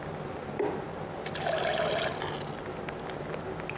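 Thin clay slip squeezed out of a squeeze bottle: a click about a second in, then a short squirt of liquid slip lasting about a second.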